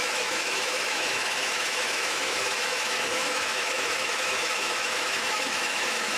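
Electric hand mixer running steadily, its beater whisking soft butter, egg and sugar in a stainless steel bowl.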